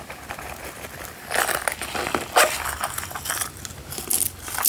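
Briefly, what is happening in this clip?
Hands handling small plastic containers and a silicone zipper pouch: scattered clicks and taps.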